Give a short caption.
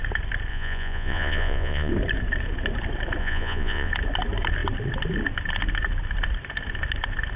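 Muffled underwater noise picked up by a camera in a waterproof housing: a steady low rumble with scattered clicks and crackles.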